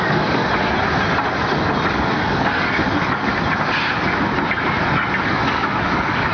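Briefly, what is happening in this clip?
South Maitland Railways 10 class steam tank locomotive hauling a train of coal hopper wagons, with a steady noise of wagons and running gear rolling along the track.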